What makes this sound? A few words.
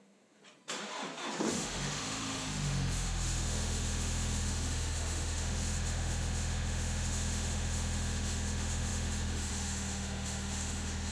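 car engine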